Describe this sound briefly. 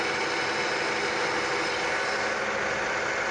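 Metal lathe running steadily, a constant mechanical hum with several steady whining tones from its spindle drive and gearing.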